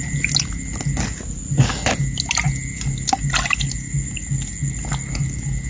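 Wet mud squelching as an arm gropes around down inside a narrow muddy hole, a scatter of small sharp clicks and soft squishes.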